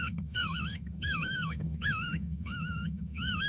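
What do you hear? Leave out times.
Newborn puppy squeaking and crying over and over, faint.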